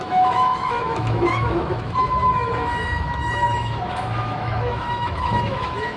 Møhlenpris, Bergen, Norwegen - Bergen - science center Vilvite, centrifugal wheel
Inside the Bergen science center at a handheld centrifugal wheel. The squeaky, singing sound of the turning wheel and moving stand platform inside the overall crowdy atmosphere.
international sound scapes - topographic field recordings and social ambiences
Bergen, Norway, 17 July 2012, ~16:00